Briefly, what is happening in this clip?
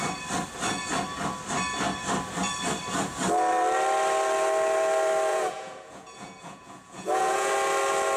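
Great Western 90, a 1924 Baldwin 2-10-0 steam locomotive, working toward the listener.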